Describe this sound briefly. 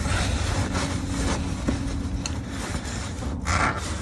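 Shop rags rubbing and scraping around the oil filter and the underside of the engine as spilled oil is wiped up.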